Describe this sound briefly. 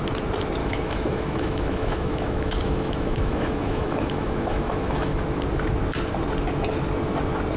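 A person chewing and biting fresh raw vegetables, with soft crunches and wet mouth sounds. A few sharper clicks stand out, and a steady faint hum runs underneath.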